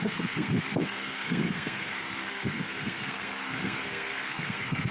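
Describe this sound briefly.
A steady machine drone that gets louder.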